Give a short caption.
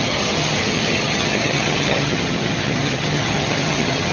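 Waterfall and rocky whitewater rapids: heavy water rushing in a loud, steady noise.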